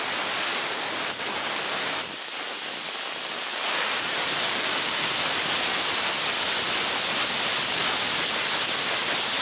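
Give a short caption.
Hypertherm plasma cutter cutting through steel plate: a steady hiss of air and arc.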